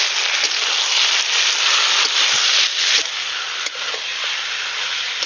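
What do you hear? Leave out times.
Chicken pieces frying in hot mustard oil in an iron kadai, a steady sizzle, with a metal spatula stirring and scraping against the pan.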